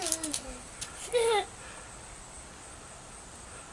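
A child's voice making a few short sounds that fall in pitch in the first second and a half, then only faint background noise.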